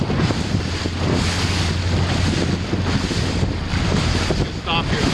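Wind buffeting the microphone over the rush and slap of choppy waves, with a steady low hum underneath and a brief warbling tone about five seconds in.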